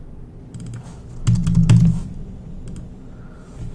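A few soft computer keyboard keystrokes and clicks in near quiet, with a short low hum halfway through while the clicks are loudest.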